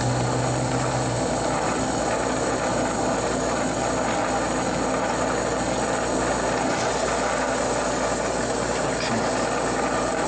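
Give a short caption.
Glassworking bench torch burning with a steady hiss as the glass is worked in the flame, over a faint low hum.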